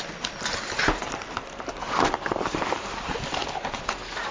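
Long cardboard shipping box being pulled up and handled, its cardboard rustling and scraping, with scattered knocks; the loudest knock comes about two seconds in.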